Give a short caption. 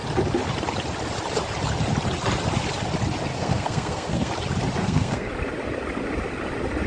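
Shallow stream running over bedrock and stones, a steady rushing of water.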